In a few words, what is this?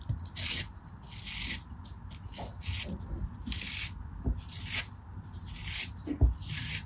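knife cutting sand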